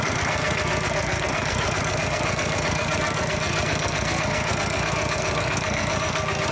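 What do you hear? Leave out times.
Hinota single-cylinder horizontal diesel engine running steadily with a rapid, even chugging beat while it drives a coupled water pump.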